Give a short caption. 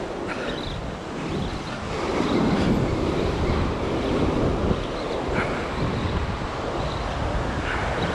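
Ocean surf breaking and washing up a sandy beach, with wind rumbling on the microphone; the wash swells louder a couple of times.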